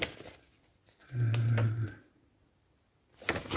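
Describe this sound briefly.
Paper pages of a kit instruction booklet rustling and crinkling as they are handled and turned.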